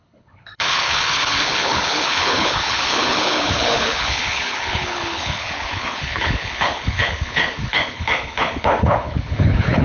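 Angle grinder with a sanding disc starting suddenly about half a second in and running on the wood with a steady hiss. In the second half it works in quick, regular strokes, about three a second.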